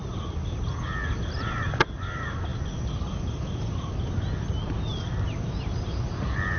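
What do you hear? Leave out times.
Outdoor morning ambience with assorted wild birds calling, some of them caw-like, over a steady high hiss and a low rumble.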